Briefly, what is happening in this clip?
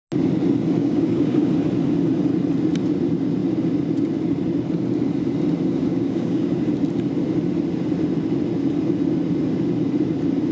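Steady cabin noise inside a Boeing 737-800 in flight: the low, even drone of its CFM56-7B turbofan engines and airflow over the fuselage, heard through the cabin.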